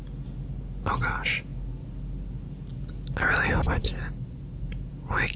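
A man whispering close to the microphone in three short breathy bursts, the words not made out.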